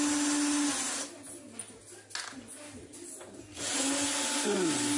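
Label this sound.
electric screwdriver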